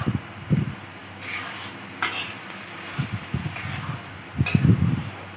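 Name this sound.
stirring wok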